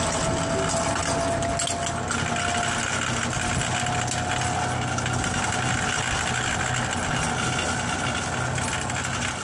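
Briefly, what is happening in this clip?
Zipline trolley pulleys running down steel cables: two overlapping whines that rise slowly in pitch as the riders pick up speed. A few sharp clicks or knocks come in between.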